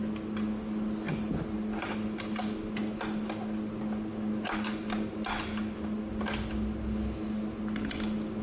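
Irregular metal clinks and taps of steel transmission parts being worked by hand on the auxiliary section of an Eaton 13-speed gearbox, as a part is worked at on its shaft that is not wanting to come off. The sharpest knocks come a little past halfway, over a steady hum.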